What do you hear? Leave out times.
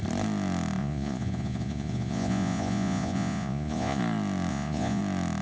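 Honda Tiger single-cylinder four-stroke motorcycle engine with a 'helikopter' aftermarket exhaust, loud.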